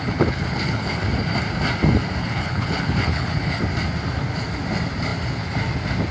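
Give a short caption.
Trains rolling through the station with a steady low rumble.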